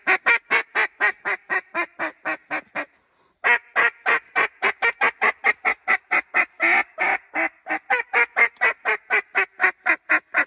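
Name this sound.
duck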